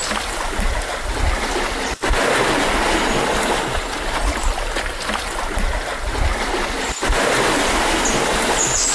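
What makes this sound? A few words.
water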